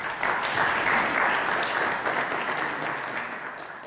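Audience applauding, starting suddenly and fading out near the end before cutting off.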